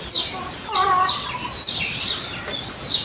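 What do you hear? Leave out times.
Young streak-eared bulbul calling.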